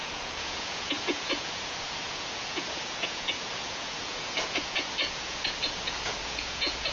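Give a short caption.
Sharp little clicks and taps in quick clusters of two to four from a red squirrel moving about and feeding on wooden deck boards.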